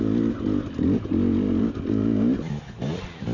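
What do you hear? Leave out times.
KTM dirt bike engine being ridden up a trail, its revs rising and falling constantly with the throttle.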